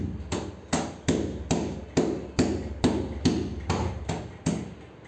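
Toddler's hand slapping the side of a refrigerator's metal cabinet: about a dozen sharp bangs with a short ring, about two a second, stopping about four and a half seconds in.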